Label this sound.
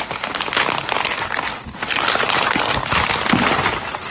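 paper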